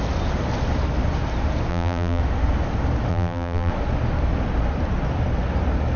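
The SUPERRUNNER JET II high-speed ferry's engines running as it passes at canal speed: a steady low rumble.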